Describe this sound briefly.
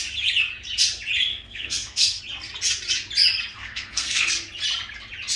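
A flock of budgerigars chattering and warbling without pause, a dense run of many short, rapid chirps.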